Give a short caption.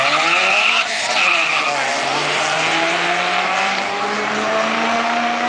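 Honda Civic hatchback launching hard off the drag-strip start line.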